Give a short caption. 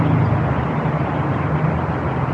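Road traffic: a steady low hum from vehicles on the street.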